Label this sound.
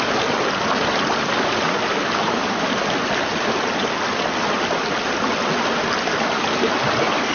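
stream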